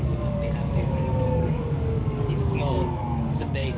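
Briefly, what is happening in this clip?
Interior of a Volvo B7TL double-decker bus on the move, its six-cylinder diesel engine giving a steady low rumble.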